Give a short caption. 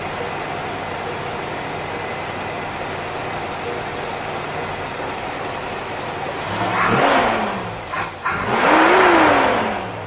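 1964 Rambler American's V8 engine, fitted with an Edelbrock four-barrel carburetor, idling and blipped by hand at the throttle linkage.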